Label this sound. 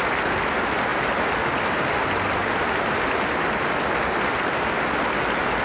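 audience applause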